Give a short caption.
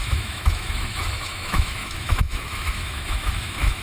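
Wind buffeting the microphone of a camera mounted on a windsurf rig, in many irregular low thumps, over a steady hiss of sea water rushing past the board as it sails along.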